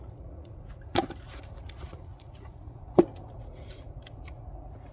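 Two wooden knocks, the second louder and sharper. Split red oak firewood is being handled and a round is set up on the chopping block.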